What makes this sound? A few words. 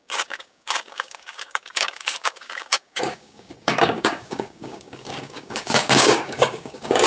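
plastic bag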